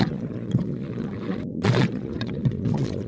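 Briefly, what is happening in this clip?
Sea turtle biting and scraping at coral underwater: a steady, muffled underwater rumble broken by sharp crunches at irregular moments as its beak tears off coral and grinds it to powder.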